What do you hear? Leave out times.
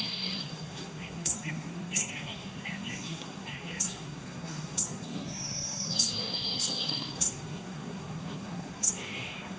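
Songbird singing.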